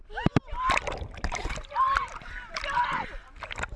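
Sea water splashing and sloshing around a camera at the water surface, with many sharp knocks and splashes, and people's voices calling out over it.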